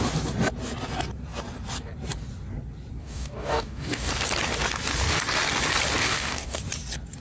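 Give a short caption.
3D puzzle pieces being handled and fitted together: irregular small clicks and scrapes.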